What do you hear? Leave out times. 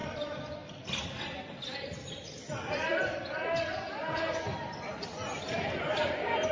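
Live basketball game sound in a large hall: a basketball bouncing on a hardwood court amid players' and bench voices calling out.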